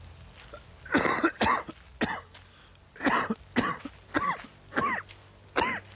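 A man's coughing fit: about ten hard coughs in quick succession, roughly two a second, starting about a second in and still going at the end.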